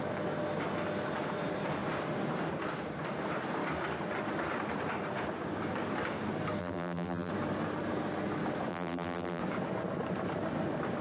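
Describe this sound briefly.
Tracked hydraulic excavators working in rock spoil.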